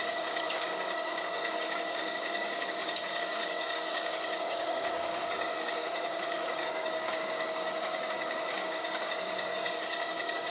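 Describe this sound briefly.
Gear-driven pipe threading machine (Wheeler-Rex 6590, condenser motor) running steadily: a constant motor hum with a fixed gear whine, and a few faint clicks.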